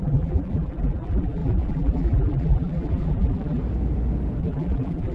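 Steady low rumbling noise on the deck of a large container ship, with no rhythm or clear strikes.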